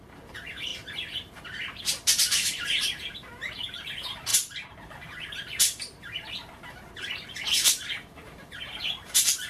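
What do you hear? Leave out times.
Pet budgerigars chattering: many short, sharp chirps and squawks following one another irregularly, with brief pauses between runs.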